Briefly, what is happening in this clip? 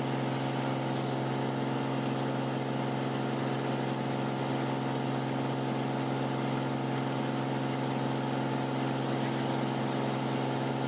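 Cirrus SR22's six-cylinder piston engine and propeller running at steady power: one even drone.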